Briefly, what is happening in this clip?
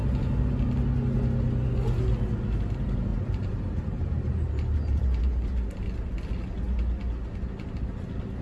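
Volvo B11RT coach's diesel engine and road rumble heard inside the passenger cabin. The engine note rises and falls several times.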